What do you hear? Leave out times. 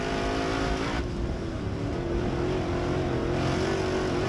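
Crate late model's V8 race engine at racing speed, heard from inside the car.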